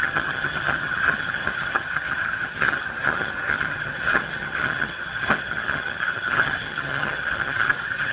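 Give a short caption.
Water splashing and slapping against a windsurf board sailing over choppy water: a continuous hiss broken by many small crackling splashes.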